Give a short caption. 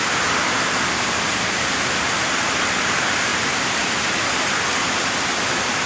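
Rain pouring steadily, a dense even hiss.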